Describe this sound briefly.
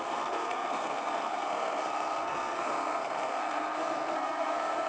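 Four OS 65AX two-stroke glow engines on a large radio-controlled model cargo plane, running together at a steady low throttle.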